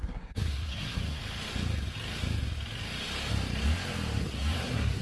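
Honda CRF150L's single-cylinder four-stroke engine running through its stock exhaust, idling with a few light swells of throttle; the sound breaks off for an instant about half a second in.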